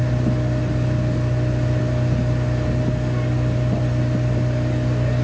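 Motorboat engine running at a steady low drone while the boat is underway.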